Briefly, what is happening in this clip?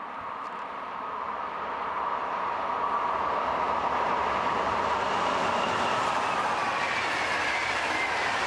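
Finnish VR InterCity train of double-deck coaches, hauled by an Sr1 electric locomotive, passing on the rails.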